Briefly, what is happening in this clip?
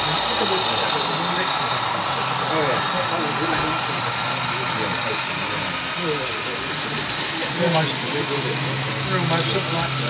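Indistinct voices of people talking in a room.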